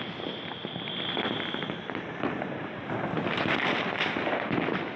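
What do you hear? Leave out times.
Many firecrackers and aerial fireworks going off at once across a wide area.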